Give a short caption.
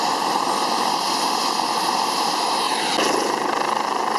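Air ambulance helicopter's turbine engines and rotor running on the ground.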